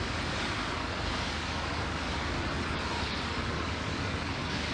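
Heritage passenger carriages rolling past at speed: a steady, loud rushing noise of wheels on the rails and moving air.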